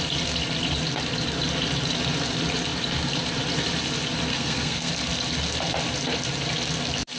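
Chopped onions sizzling steadily as they fry in hot oil in a pressure cooker, with a few light clicks of the metal spoon against the pot as ingredients are scraped in and stirred.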